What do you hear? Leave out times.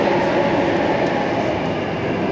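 Interior running noise of a C751C metro train in a tunnel: a steady rumble and rush of wheels on rail with a held traction-motor whine.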